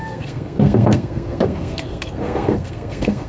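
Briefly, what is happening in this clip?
Someone eating fried chicken tails: scattered crunches and clicks, with a few louder short bursts, over a steady background noise.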